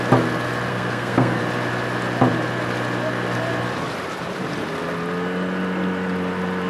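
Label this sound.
drum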